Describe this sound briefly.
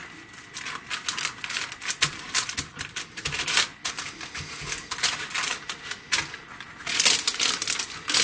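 Clear plastic sheeting crinkling as it is handled and pulled out of a felt-lined case, in two louder spells.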